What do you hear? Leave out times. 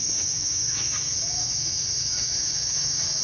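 A steady high-pitched insect chorus.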